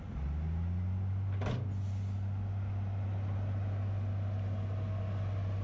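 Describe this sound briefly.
Diesel engine of heavy earthmoving machinery running with a steady low drone.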